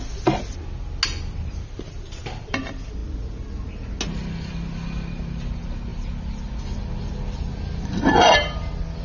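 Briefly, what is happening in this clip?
Metal tongs clicking lightly against a ceramic plate a few times.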